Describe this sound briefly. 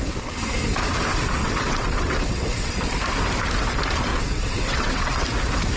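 Wind buffeting the microphone of a mountain bike rider on a fast descent, over a steady low rumble from the tyres on the dirt trail and the bike rattling.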